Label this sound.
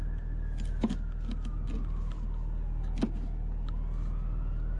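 knife chopping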